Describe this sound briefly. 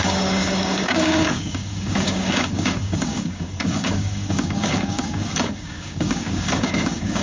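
Epson L3150 inkjet printer printing a nozzle check page.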